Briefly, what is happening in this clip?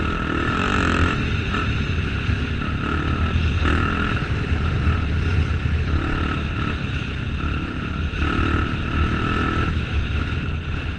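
Honda XR enduro motorcycle's four-stroke single-cylinder engine running steadily while riding along a gravel track, heard from a camera mounted on the bike, with wind noise and small swells in level.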